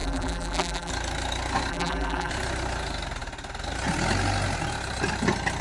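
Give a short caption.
Mahindra Yuvo 575 tractor's diesel engine pulling a loaded trailer, its revs rising and falling several times as the throttle is worked.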